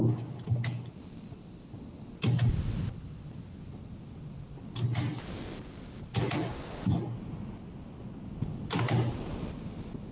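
Computer mouse clicks and keyboard taps: about eight short, sharp clicks scattered a second or more apart, some with a soft low thud, and faint room tone between them.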